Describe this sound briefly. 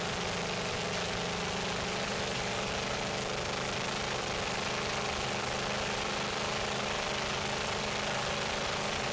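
Ford flathead V8 in a bare chassis, running steadily at idle through short open exhaust headers during its test fire.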